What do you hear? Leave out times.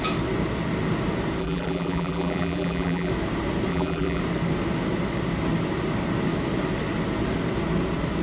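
Steady low hum of room noise.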